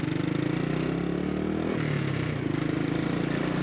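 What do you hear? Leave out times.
Honda Grom's 125 cc single-cylinder four-stroke engine, breathing through a cylindrical muffler fitted with its supplied end baffle, under way on level road.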